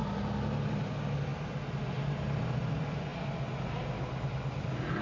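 Car engines running at low speed in slow traffic, a steady low drone heard from inside a car, with a short rising rev about four and a half seconds in.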